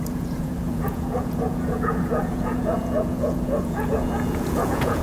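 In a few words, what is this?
animal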